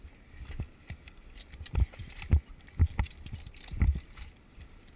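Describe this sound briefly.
A climber descending a pine trunk on climbing spikes and a rope lanyard: irregular sharp knocks and thuds as the spikes stab into the bark, with clinking gear and scuffing against the tree.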